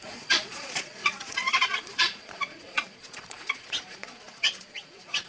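Helmeted guinea fowl giving short, sharp calls at irregular intervals, about a dozen of them, the loudest a little over one and a half seconds in.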